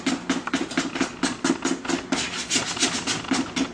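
Thick cake batter being stirred fast by hand in a plastic mixing bowl: quick, rhythmic scraping strokes, about four or five a second. The batter is boxed cake mix mixed with Coke.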